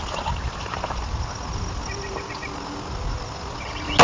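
A Barrett .50 BMG rifle fires a single shot of ball ammunition near the end, a very loud sharp blast that rings on in a long echo. Before it there is only quiet outdoor background.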